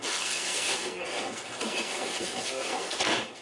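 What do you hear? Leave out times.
Household handling noise from someone rummaging in an open refrigerator: rustling.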